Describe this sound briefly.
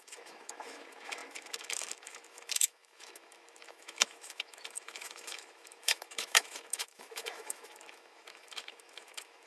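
Hand saddle-stitching leather: small sharp clicks and ticks of steel needles and an awl against each other and the work, with the soft rasp of thread drawn through the stitch holes, irregular and scattered.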